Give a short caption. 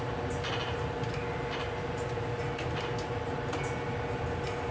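Steady low kitchen hum with a thin, even tone, and a few light, scattered taps and clicks as corn tortillas are handled on a stovetop griddle.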